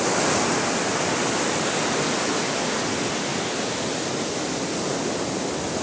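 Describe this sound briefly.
Surf breaking and washing up a sandy beach: a steady, continuous rush of waves.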